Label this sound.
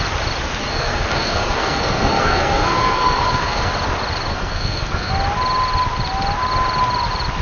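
bird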